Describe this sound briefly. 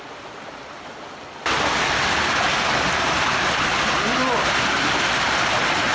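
Shallow rocky stream rushing over stones in a steady wash of water noise.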